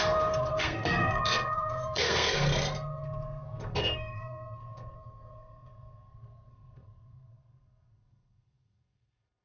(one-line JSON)
{"title": "Kimberley Park, Falmouth, Cornwall, UK - Submarine Park Installation", "date": "2014-02-26 17:01:00", "description": "Really cool sounding interactive art installation in Kimberly Park called 'The Sub' it looked like it was made of parts from an old submarine.\nZoom H6n XY", "latitude": "50.15", "longitude": "-5.08", "timezone": "Europe/London"}